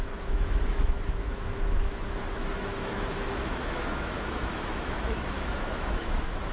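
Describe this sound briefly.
Outdoor ambience with wind buffeting the microphone in gusts and a general traffic rumble.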